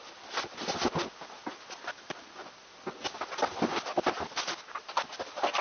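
Unpacking noises: cardboard box and plastic packaging rustling and knocking as a robotic lawn mower is lifted out and set down, with irregular clicks and thumps, the loudest near the end.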